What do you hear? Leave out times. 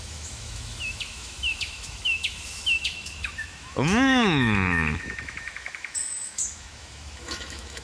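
Small birds chirping.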